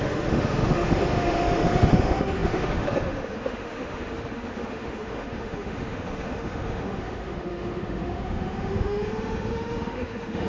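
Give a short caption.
Go-kart engine heard on board, its pitch rising and falling again and again as the kart accelerates and slows through corners, over steady wind and tyre noise.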